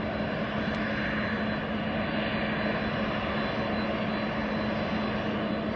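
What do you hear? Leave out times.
Boeing 777 freighter's GE90 turbofan engines running as the jet taxis: a steady jet whine over a constant low hum.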